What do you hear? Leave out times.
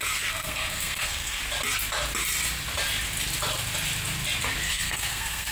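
Bok choy and minced garlic sizzling in a hot metal wok while a metal spatula stirs and tosses them, scraping and clacking against the pan at irregular intervals over a steady sizzle.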